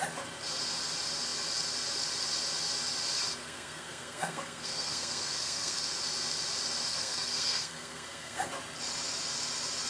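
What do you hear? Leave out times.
Hardinge HLV CNC lathe turning the cone on a rifle barrel over repeated passes.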